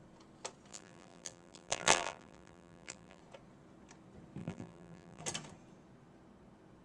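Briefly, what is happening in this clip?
Magnavox Micromatic record changer starting up and cycling: a series of mechanical clicks and clunks.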